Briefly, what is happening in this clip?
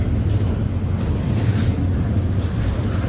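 Double-stack intermodal freight train rolling past: a steady low rumble of steel wheels on rail, with irregular clicks and clanks from the passing well cars.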